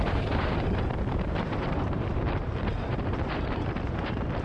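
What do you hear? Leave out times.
Wind buffeting a GoPro action camera's microphone on a road bike at speed.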